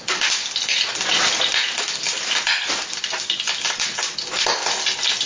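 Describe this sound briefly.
Sizzling and crackling from a small nonstick frying pan heating on a gas burner, dense with little spits and pops throughout.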